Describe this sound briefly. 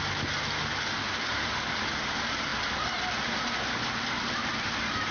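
A steady low hum like a vehicle engine running, over continuous background noise.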